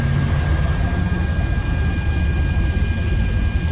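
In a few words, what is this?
truck engine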